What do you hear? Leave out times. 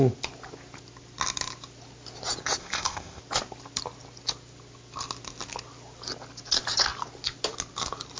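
Eating steamed red snow crab: shell and legs crack and snap now and then, with chewing in between.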